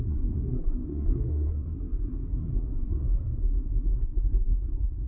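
Toyota GR86's 2.4-litre flat-four engine running under way with a deep road rumble. The engine note climbs a little in the first couple of seconds, then eases off and settles.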